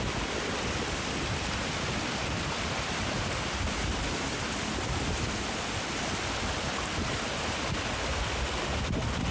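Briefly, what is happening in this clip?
Small mountain stream running over rocks.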